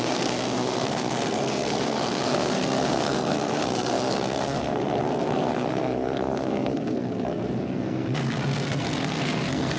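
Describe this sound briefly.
Several 250 cc kayak-class superkart engines racing together in a pack, their pitches rising and falling as the karts rev up and back off.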